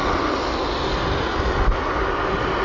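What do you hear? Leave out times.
Airbus A330F freighter's jet engines running steadily as the aircraft moves along the runway, a continuous jet noise with a low rumble underneath.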